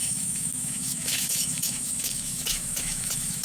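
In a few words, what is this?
shovel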